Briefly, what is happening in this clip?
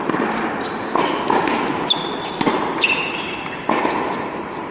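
Tennis rally on an indoor hard court: sharp racket strikes and ball bounces at irregular intervals, with brief high squeaks of tennis shoes on the court surface.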